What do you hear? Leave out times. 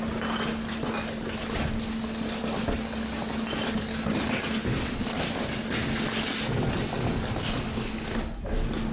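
Hydraulic garbage press compacting a load of household waste.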